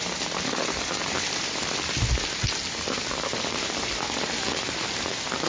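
Rain falling on a wet concrete street, a steady patter of many small drops. A brief low thump comes a little past two seconds in.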